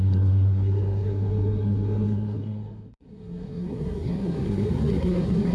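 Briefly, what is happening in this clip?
Airliner cabin noise while taxiing: the jet engines and airframe give a steady low drone with a few held hum tones.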